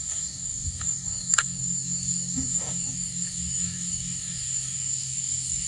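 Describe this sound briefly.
Steady high-pitched chorus of insects, with scattered light clicks.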